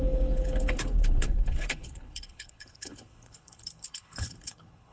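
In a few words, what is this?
car engine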